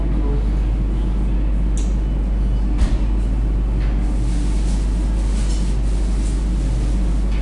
Balti Jaama Kohvik, Tallinn, Estonia - Cheburek commons
A genuine blend of pan- and post-Soviet cultures, a low-threshold eatery for all, and a genuine common of sorts, wrapped in the smell and sound of chebureki deep in the frying.